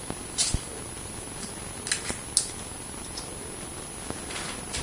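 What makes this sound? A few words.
hair rollers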